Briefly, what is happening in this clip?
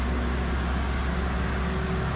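Kenworth truck's diesel engine heard from inside the cab, pulling under load uphill in 17th gear of an 18-speed Road Ranger gearbox.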